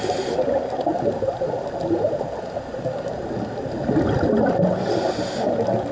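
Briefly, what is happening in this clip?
Scuba diver breathing through a regulator underwater: a short hiss on each inhalation.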